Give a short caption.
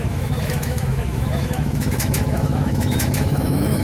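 A motor vehicle engine running with a steady low drone, under indistinct voices of people talking.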